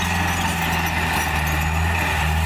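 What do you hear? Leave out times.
Caterpillar D3C LGP crawler bulldozer's diesel engine running steadily as the machine drives and turns on its tracks.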